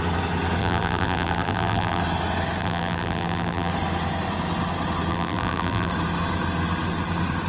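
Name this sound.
combine harvester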